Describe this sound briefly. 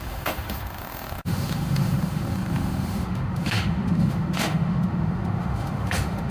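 BMX bike ridden on concrete: a steady rumble of tyres rolling, with several sharp clacks as the bike knocks against the ground and a concrete ledge.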